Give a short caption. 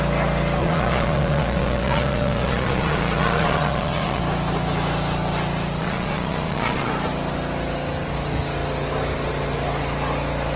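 Pressure washer running steadily, with a constant mechanical hum under the hiss of the high-pressure water jet spraying onto an ATV's tyres and body.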